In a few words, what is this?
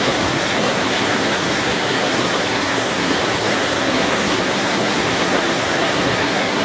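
flowing water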